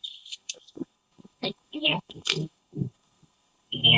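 A few faint, short voice-like sounds, grunts or murmurs picked up over an open call microphone, with small brief noises between them.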